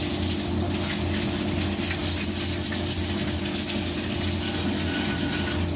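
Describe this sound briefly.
Water running through a washing machine's inlet hose and fittings over a steady machinery hum, with a few light clicks.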